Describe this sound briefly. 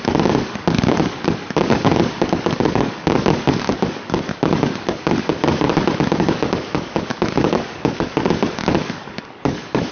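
Aerial fireworks firing in rapid succession.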